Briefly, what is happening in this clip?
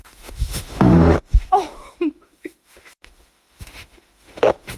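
A series of human farts, several separate buzzy blasts.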